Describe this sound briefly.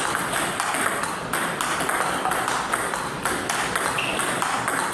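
Table tennis multiball practice: a rapid, unbroken run of sharp clicks as a stream of celluloid-type plastic balls is fed, struck with flat meet strokes off a rubber-faced paddle, and bounces on the table.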